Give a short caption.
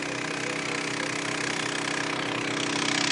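Fire truck's engine running steadily at idle.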